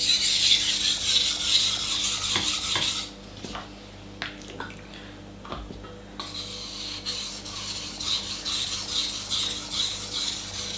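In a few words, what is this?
knife sharpening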